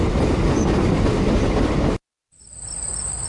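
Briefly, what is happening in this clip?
O-gauge model train rolling past close by, its wheels clicking rapidly over the rail joints with a steady rumble.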